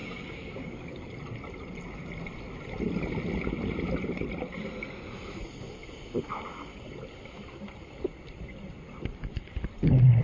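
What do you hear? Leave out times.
Scuba regulator breathing underwater.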